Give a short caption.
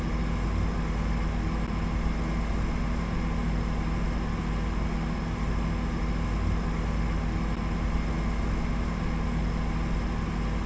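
A steady, unchanging mechanical-sounding hum: a low rumble with several constant tones over a rough hiss.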